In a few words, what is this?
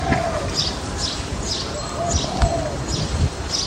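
bird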